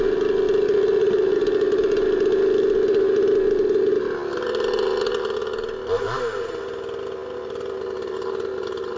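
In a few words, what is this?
chainsaw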